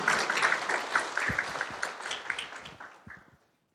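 A small group applauding, the clapping thinning out and stopping about three seconds in.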